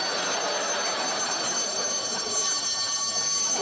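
Electric alarm bell ringing loudly and continuously, set off at a red wall-mounted alarm box.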